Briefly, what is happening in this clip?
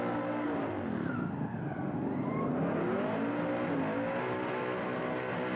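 Car engine held at high revs during a burnout.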